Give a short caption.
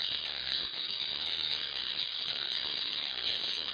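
Electric arc welding: the arc running steadily through the whole weld pass with an even crackle.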